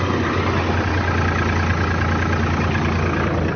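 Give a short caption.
Powertrac Euro 50 tractor's diesel engine running steadily as the tractor drives along the road.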